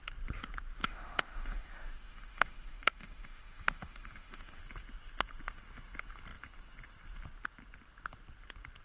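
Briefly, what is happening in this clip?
Steady hiss of rain on a pond, with irregular sharp ticks throughout from raindrops striking the camera.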